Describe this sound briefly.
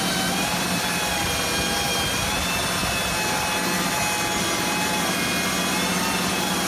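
Mitsubishi Canter's 4M50 turbo-diesel engine running to drive the Aichi SH09A aerial platform's hydraulics as the boom lifts the bucket. A steady whine wavers slightly in pitch over the engine, with a low hum that drops out and returns a few times.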